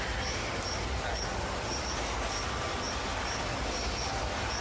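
An insect chirping in the forest: a short, high chirp repeated about two to three times a second, over a steady low rumble.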